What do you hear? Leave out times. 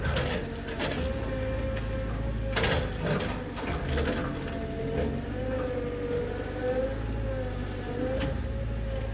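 Mini excavator's engine running under hydraulic load while digging, with a steady whine that dips briefly several times as the boom and bucket are worked. Scattered clunks and scrapes of the bucket in dirt and rocks.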